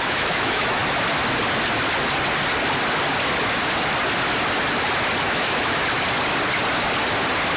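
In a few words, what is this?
running water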